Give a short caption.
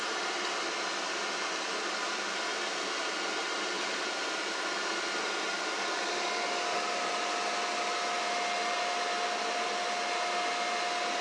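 CTA 3200-series rail car heard from inside while running at speed: a steady rush of wheel and track noise with a motor whine.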